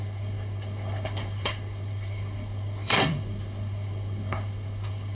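A PVA bag rig dropped into a small glass tank of water, landing with one sharp impact about three seconds in, over a steady low hum and a few faint ticks.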